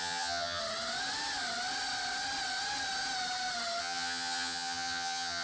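Brushless motors and propellers of a GEPRC CineLog 35 cinewhoop whining steadily in flight, the pitch dipping and rising slightly as the throttle changes.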